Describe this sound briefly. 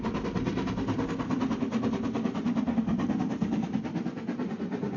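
Harz narrow-gauge steam locomotive passing close while working hard, with a rapid, even chuffing over the steady rumble of the running train.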